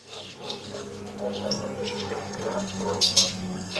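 Small birds chirping and twittering outdoors, fading in at the start, with two louder chirps a little past three seconds. A low steady hum runs underneath.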